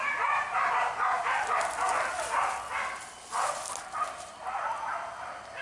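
Hunting dogs barking and yelping in quick, repeated calls, with a single sharp click about three and a half seconds in.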